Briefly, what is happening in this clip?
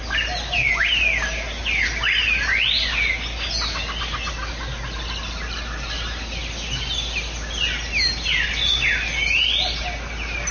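Jungle ambience of many birds chirping and calling, with quick whistled notes sweeping up and down.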